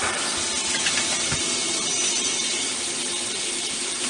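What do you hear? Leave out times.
Flood coolant spraying and splashing over the tool and workpiece inside a 1997 Nakamura-Tome TW-10MM CNC lathe during a cut. It makes a steady hiss, with a faint steady machine hum beneath it.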